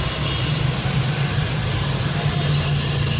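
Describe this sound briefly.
Street traffic noise.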